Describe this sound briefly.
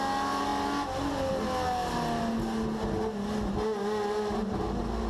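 Chevrolet race car engine heard from inside the cockpit under hard acceleration. The engine note climbs steadily and drops back several times.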